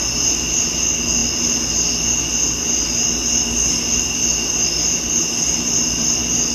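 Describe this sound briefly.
Night insects trilling steadily at several high pitches, the highest a fast pulsing trill, over a steady rush of rain.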